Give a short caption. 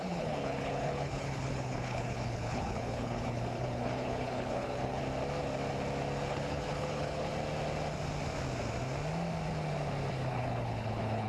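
Onboard sound of a Formula Vee's air-cooled Volkswagen flat-four racing engine under hard use.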